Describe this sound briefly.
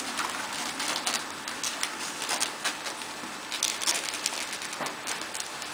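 Newborn Bichon Frise puppies nursing from their mother: a run of quick clicks and smacks from suckling.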